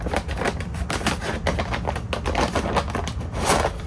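Packaging being handled as an exhaust silencer is unwrapped: a cardboard sleeve and crumpled packing paper crackling and scraping in a quick, irregular string of clicks, with one louder scrape near the end.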